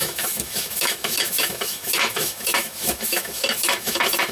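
Screwdriver and pliers tightening a small bolt and nut on a bracket: irregular metallic clicks and scrapes as the tools work against the fittings.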